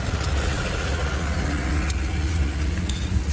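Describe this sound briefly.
Meat-filled flatbreads sizzling on an oiled griddle, over a steady low hum, with a few light clicks.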